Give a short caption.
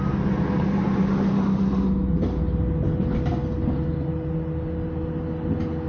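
Rear-loading garbage truck running steadily with its hydraulics, a low drone with a steady hum.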